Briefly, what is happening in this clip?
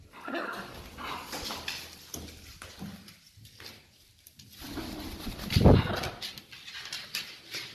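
Parrots making assorted mumbling, whining calls.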